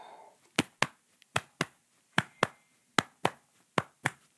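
The tail of a slow exhaled breath, then a hand patting the chest in a heartbeat rhythm: sharp double pats, a quarter second apart, repeating about every 0.8 seconds, some six times.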